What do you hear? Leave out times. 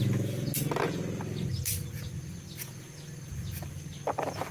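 Green papaya being sliced on a boti, a fixed curved blade, with repeated sharp clicks and taps of blade through fruit.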